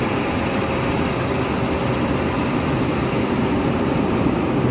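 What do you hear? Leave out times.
City buses idling and pulling away from a curbside stop amid steady street traffic.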